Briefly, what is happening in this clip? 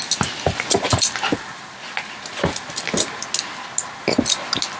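Soft, irregular rustling and scratchy clicks of a small long-haired dog wriggling while it is petted and handled on a bed.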